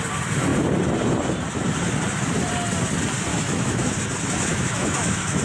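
Motor traffic running on a road, a steady mixed rumble with wind buffeting the microphone.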